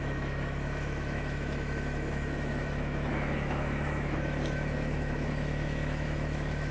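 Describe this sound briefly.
ATV engine running at a steady pace while the ATV is ridden along a dirt trail, holding an even drone.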